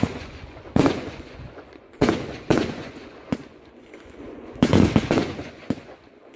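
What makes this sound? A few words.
fireworks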